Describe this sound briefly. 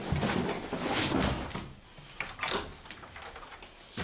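Someone rummaging in a wardrobe: rustling of clothes and things being moved on the shelves, with scattered knocks and a thump.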